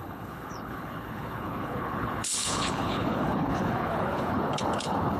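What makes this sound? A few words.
rifle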